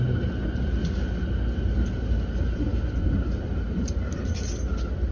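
Running sound of a 209 series 500-subseries electric train heard from inside the car: a steady low rumble of wheels on the rails with a faint steady whine, and a few light ticks about three and a half to four and a half seconds in.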